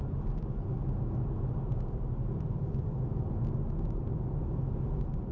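Steady in-cabin engine and road noise from a BMW M2 Competition's twin-turbo straight-six cruising at an even pace in fourth gear on a wet road.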